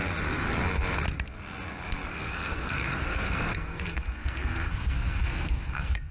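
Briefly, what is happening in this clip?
A start line of motocross bikes revving together, with many engine notes rising and falling at once.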